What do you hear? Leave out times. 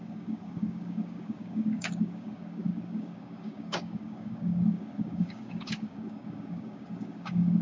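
A low, steady hum that swells and fades unevenly, with scattered light clicks and taps of hands and small tools working on an opened laptop's chassis.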